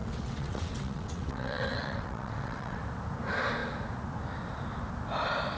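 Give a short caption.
A person breathing heavily.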